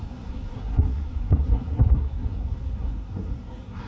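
Distant aerial firework shells bursting: four deep booms within about a second, the last two close together, over a steady low rumble.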